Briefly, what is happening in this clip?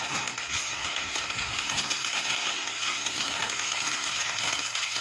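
Stick (arc) welding on steel bars.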